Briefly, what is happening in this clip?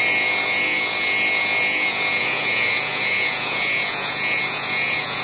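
A handheld rotary tool with a small abrasive bit grinds on a pipe wrench, its steady whine wavering in pitch with the load.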